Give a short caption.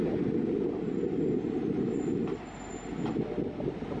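Régiolis regional TER multiple-unit train passing, a steady low rumble of wheels and running gear.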